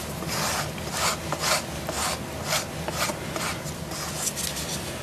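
Flat wooden stick scraping over a stretched canvas as it spreads a thin layer of white acrylic pour paint, in short repeated strokes about two a second.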